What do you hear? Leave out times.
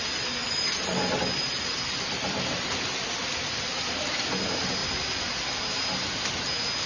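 Flow-wrap packing machine running: a steady mechanical hiss with a faint high whine, broken by several dull thumps at uneven intervals as pies are wrapped in film.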